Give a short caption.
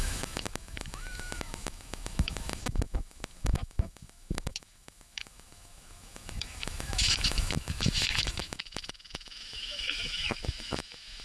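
Irregular clicks, knocks and crackles from a handheld phone being handled, over a low rumble of road noise inside a moving car.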